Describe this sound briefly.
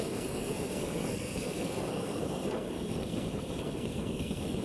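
Steady wind rushing over the microphone of a camera riding along on a road bike at speed.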